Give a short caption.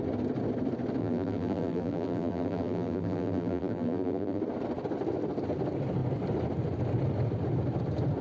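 Automatic car wash heard from inside the car: water jets pour over the windshield and body against the steady running of the wash machine.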